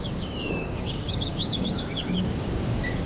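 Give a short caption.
Birds chirping faintly over a low, steady outdoor background hiss.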